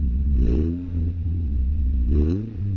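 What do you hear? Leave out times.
Nissan 240SX engine idling through a Top Speed cat-back exhaust with its silencer fitted.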